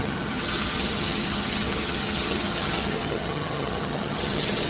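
A powered-up 1989 Amada Aries 245 hydraulic CNC turret punch hums steadily. Over the hum come two bursts of hiss: one about half a second in that lasts roughly two and a half seconds, and a shorter one near the end.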